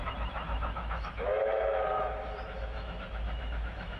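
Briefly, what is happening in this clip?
Steam locomotives working hard as they pull away, with a continuous rumble and rapid exhaust chuffing.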